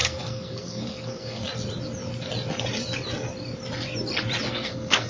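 Small birds chirping again and again over a faint steady hum, with a few sharp clicks standing out, the loudest just after the start and about four and a half seconds in.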